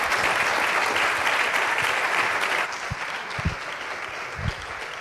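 Audience applauding; the clapping thins out and fades after about three seconds, with a few dull low thumps as it dies away.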